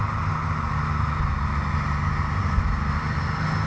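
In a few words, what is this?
tractor engine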